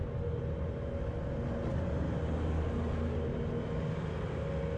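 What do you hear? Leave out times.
Bobcat skid-steer loader's diesel engine running steadily under load as it pushes snow with a front plow. The sound shifts abruptly several times.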